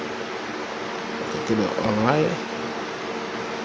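A steady low hum made of a couple of faint held tones, going on without change. A short spoken word is heard about two seconds in.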